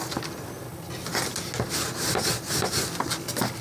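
Cardstock pieces being handled and pressed into place on a work surface: light paper taps and rustles, starting about a second in.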